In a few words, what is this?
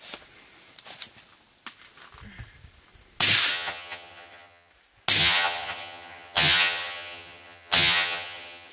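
rifle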